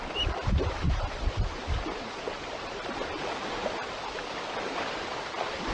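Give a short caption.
Wind at an outdoor nest-camera microphone: a steady rushing hiss.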